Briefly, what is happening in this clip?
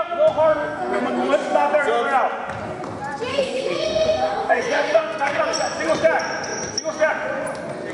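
A basketball bouncing on a hardwood gym floor amid the voices of players and spectators, echoing in a large hall.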